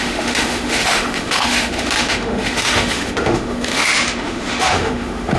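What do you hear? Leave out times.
A plastic spatula scraping and pushing scrambled eggs around a nonstick frying pan in a series of short strokes, while a pepper grinder is twisted over the pan.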